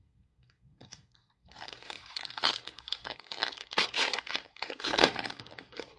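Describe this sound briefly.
A single click.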